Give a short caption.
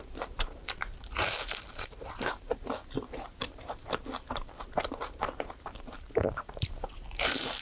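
A person biting into and chewing crisp croissant waffles (croffles): dense crackly chewing with a handful of louder crunching bites spread through.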